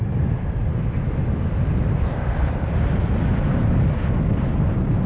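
Boeing 787 jet engines running loud and steady: a deep rumble with a hiss above it.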